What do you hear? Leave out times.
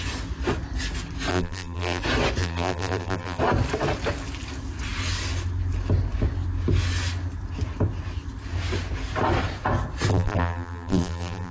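Water poured into a bowl of flour and stirred in for bread dough, a utensil scraping and knocking against the bowl now and then.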